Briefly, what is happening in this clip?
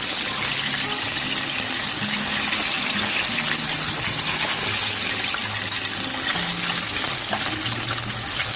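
Breaded chicken wings deep-frying in hot oil: a steady sizzle of bubbling oil.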